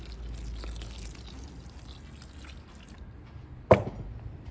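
Water pouring from a jug into a bowl of flour and beaten eggs for about three seconds, then a single sharp knock about four seconds in.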